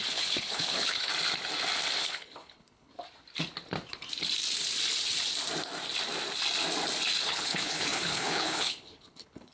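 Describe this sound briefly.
Water pouring steadily into a container of soaking mushroom substrate.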